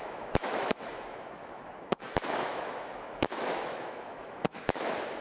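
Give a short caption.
Argento Matrix small-calibre firework battery firing.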